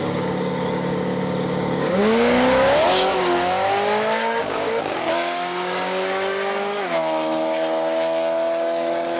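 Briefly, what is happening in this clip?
Supercharged, methanol-injected LS3 V8 of a 2009 C6 Corvette with an automatic gearbox, making a drag-strip run. It runs steadily on the line.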